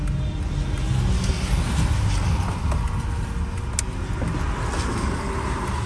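Car driving on a rain-wet road, heard from inside the cabin: a steady low rumble of engine and road, with the hiss of tyres on wet pavement growing from about a second in.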